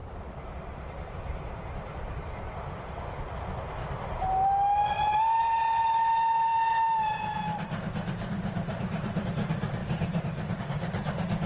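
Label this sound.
steam locomotive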